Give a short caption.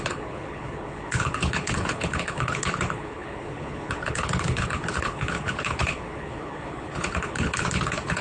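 Fast typing on a Keychron V1 mechanical keyboard.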